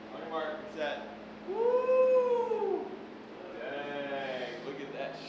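A long vocal call about one and a half seconds in, rising and then falling in pitch over just over a second, the loudest sound here, set between short bits of voice with no clear words.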